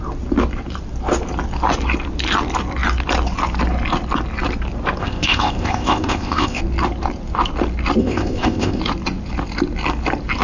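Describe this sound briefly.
Close-miked chewing of a mouthful of cold buckwheat noodles with grilled pork and pickled radish: wet mouth sounds with many small irregular crunches and clicks.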